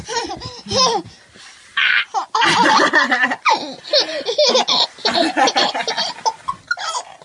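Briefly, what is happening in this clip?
A baby girl laughing in repeated bursts of giggles.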